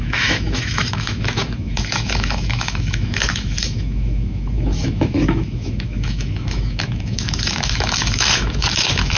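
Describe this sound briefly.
Packaging being handled and torn open.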